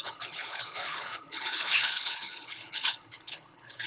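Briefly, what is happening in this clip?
Someone rummaging: rustling, crackly noise of things being handled.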